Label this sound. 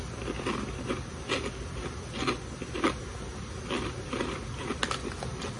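chewing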